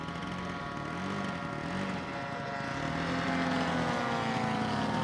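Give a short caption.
Radio-controlled model airplane engines buzzing as the planes fly a low pass.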